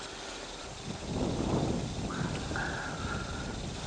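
Wind buffeting the microphone, a rumbling noise that thickens about a second in, with a thin insect buzz coming and going in the second half.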